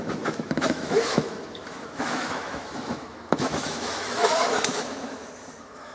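Camera handling noise: irregular rustling and knocks as the camera is moved about against clothing, with a sharp click about three and a half seconds in.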